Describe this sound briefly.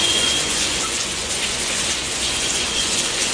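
Heavy rain pouring down steadily, a dense hiss of falling drops.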